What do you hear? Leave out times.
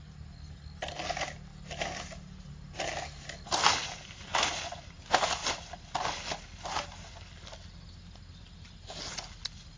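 A long-handled tool dragged through dry fallen leaves on bare earth, gathering them into a pile.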